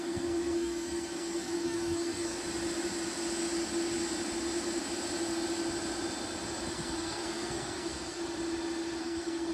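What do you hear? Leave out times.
Jet engines of a FedEx cargo jet rolling along the runway: a steady drone with a strong hum under broad jet noise.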